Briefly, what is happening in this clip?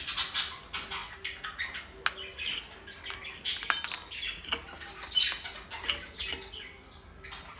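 A conure eating pellets from a stainless steel bowl: scattered clicks and knocks of its beak and the food against the metal.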